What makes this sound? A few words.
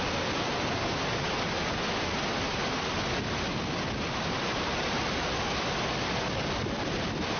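rushing water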